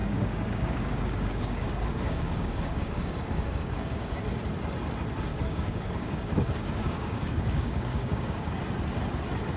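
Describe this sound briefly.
Single-cylinder engine of a 1903 Cadillac running as the car moves slowly in traffic, a steady pulsing low rumble mixed with surrounding road traffic noise.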